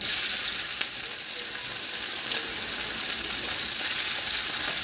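Chopped onion hitting hot oil in a kadai, sizzling loudly at once and then frying steadily while a spatula stirs it through. This is the start of the tempering: the onion going into oil with a bay leaf and a dried red chilli.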